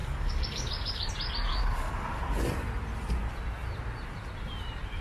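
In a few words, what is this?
bird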